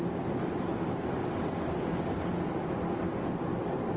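Ferrari FF's V12 engine running steadily under a low, even hum, mixed with tyre and wind noise, heard inside the cabin while cruising at a steady high speed.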